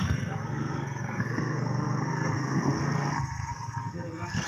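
An engine running steadily, a continuous low hum.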